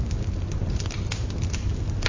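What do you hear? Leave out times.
Wood fire crackling: irregular, frequent crackles and pops, a few of them louder, over a steady low noise of the burning flames.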